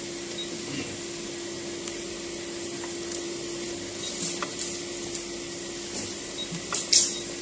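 Hemodialysis machine running with a steady hum, with a few light clicks and taps from handling its blood lines, a couple near the middle and a pair near the end.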